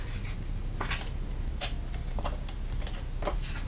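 Cardstock being handled on a Fiskars paper trimmer: a handful of light clicks and taps as the cut piece is lifted off and the sheet repositioned, the sharpest a little under two seconds in.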